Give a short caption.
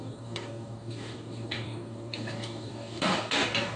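A spoon clinking and scraping against a metal pot and colander as macaroni and cheese sauce are scooped and stirred into a foil baking pan.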